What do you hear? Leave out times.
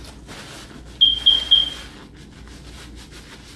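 Close-up eating and handling noises from a person eating fried chicken held in a paper napkin over a plate.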